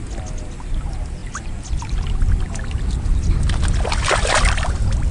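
Muddy water sloshing and splashing as hands and feet move through a shallow flooded rice field, loudest in a burst of splashes about three and a half seconds in. A steady low rumble runs underneath.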